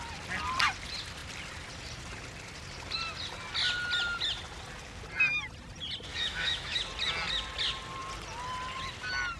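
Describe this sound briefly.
A flock of domestic waterfowl calling in short, scattered honks and quacks, several overlapping at times, over a steady low rumble.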